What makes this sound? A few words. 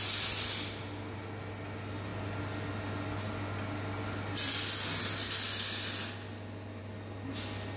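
hiss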